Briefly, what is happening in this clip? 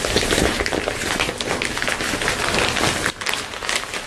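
Black cotton hoodie fabric rubbing and rustling right against the microphone.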